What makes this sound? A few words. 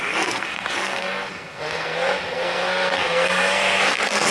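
rally car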